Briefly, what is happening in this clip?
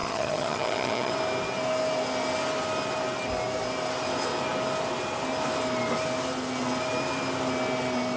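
Shark upright vacuum cleaner running steadily on shaggy carpet.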